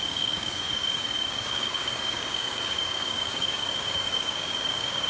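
Water rushing over the rocks of a forest stream and small cascade, with a steady high-pitched whine held over it.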